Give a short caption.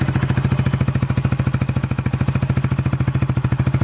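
Yamaha YBR 125's air-cooled single-cylinder four-stroke engine idling steadily through a Leo Vince aftermarket silencer.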